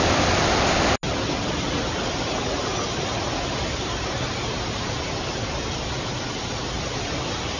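A tall waterfall's water falling in a steady, even rush, with a dropout for an instant about half a second in.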